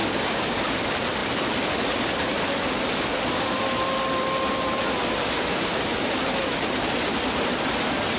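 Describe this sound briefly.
Mountain stream in spate after heavy typhoon rain, its white water rushing over rocks in a steady, even torrent.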